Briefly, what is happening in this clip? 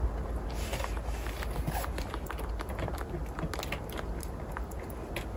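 Rabbits chewing: a faint, irregular run of small crisp crunches and clicks over a low steady rumble.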